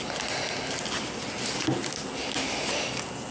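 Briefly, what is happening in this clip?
Plastic shrink-wrap being torn and crinkled off a metal collector's tin.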